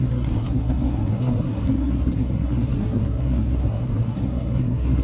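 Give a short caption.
Claas Dominator 208 combine harvester running steadily at working speed while harvesting sunflowers, with a strong low engine hum and higher machine whines.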